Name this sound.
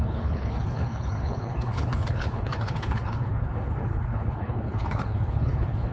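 mouse trap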